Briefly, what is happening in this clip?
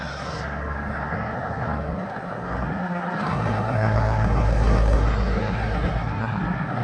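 Heavy trucks' diesel engines running as they pull away and pass close by, with the engine note stepping up and down several times as they accelerate and change gear.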